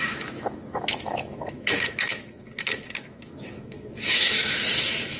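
Model train running on plastic track, giving a few sharp clicks and light rattles, the loudest about one and a half seconds in. Two stretches of soft hiss come and go, one at the start and one about four seconds in.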